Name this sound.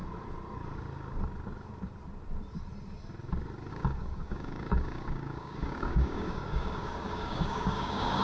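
dirt bike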